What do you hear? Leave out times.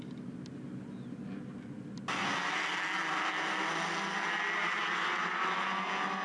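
Several Fiat race-car engines running hard together as a pack races on dirt, a dense, steady mix of engine notes.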